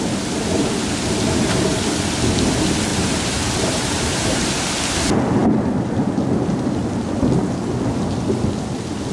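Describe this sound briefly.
Heavy downpour: dense, steady rain noise with a deep rumbling low end.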